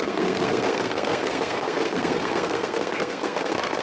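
Fireworks going off in a dense, continuous crackle of many small pops with no pause.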